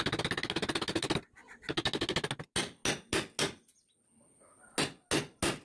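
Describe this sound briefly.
Carving chisels and a gouge being tapped into a wooden board.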